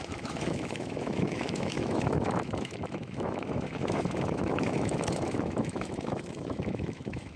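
Mountain bike rolling over a loose rocky gravel trail: tyres crunching on stones and the bike rattling in a dense, continuous clatter.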